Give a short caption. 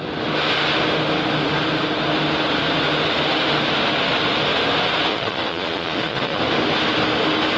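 Three-layer co-extrusion blown film line running.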